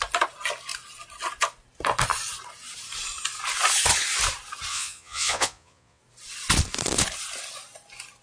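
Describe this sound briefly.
Close rustling and handling noise in irregular spells, with four sharp knocks, from a tablet in its cover being handled and moved about.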